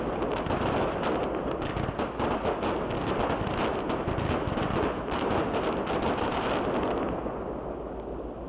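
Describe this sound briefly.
Fireworks going off.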